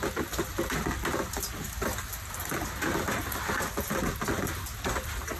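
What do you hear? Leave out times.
Heavy storm rain pattering densely and unevenly on the hard surfaces around, with many sharp ticks like hail hitting.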